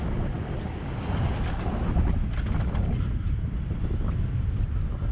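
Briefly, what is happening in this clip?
Wind buffeting an action camera's microphone during a bicycle ride.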